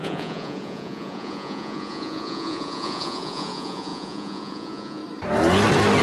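Steady road-traffic noise with a low engine hum. Near the end it gives way suddenly to a supercar's engine revving loudly under hard acceleration.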